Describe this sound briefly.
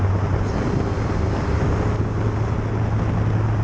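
Renault single-seater race car's engine heard onboard at speed, its note climbing and stepping as the driver changes gear, over a steady rush of wind and road noise.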